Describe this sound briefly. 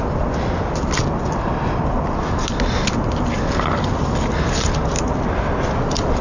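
Tree branches and leaves being handled while climbing: scattered twig clicks and cracks.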